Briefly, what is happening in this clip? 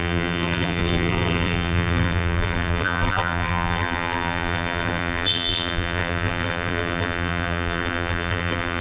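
Town street traffic heard from a moving car.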